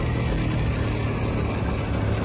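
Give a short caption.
Motorcycle engine running steadily while riding, with a low even hum under a constant rush of wind and road noise.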